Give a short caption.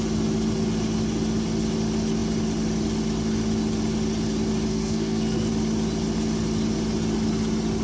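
Pickup truck engine idling steadily under the open hood, with a few sharp clicks.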